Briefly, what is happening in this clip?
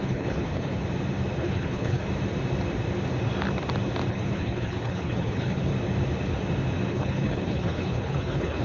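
R142 subway car running between stations, heard from inside the car: a steady rumble of wheels on the rails.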